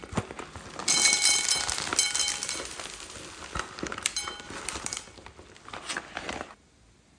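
Rustling and crinkling with scattered light clicks as a plastic-and-fabric case is handled and tipped over a glass bowl. The sound is loudest from about a second in and stops abruptly near the end.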